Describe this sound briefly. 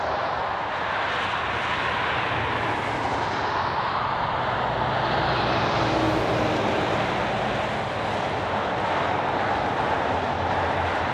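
Road traffic on the highway below: a steady rush of tyre and engine noise.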